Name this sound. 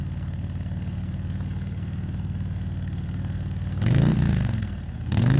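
motorcycle exhaust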